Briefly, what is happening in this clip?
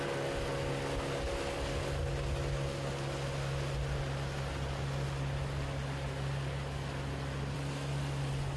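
Small boat's outboard motor running steadily under way.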